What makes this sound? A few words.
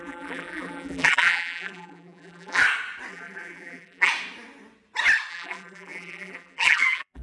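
dog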